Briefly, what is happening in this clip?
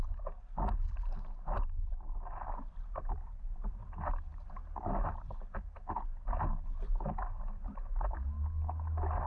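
Water splashing and lapping as an inflatable stand-up paddleboard is paddled, with many short, irregular splashes over a low steady rumble.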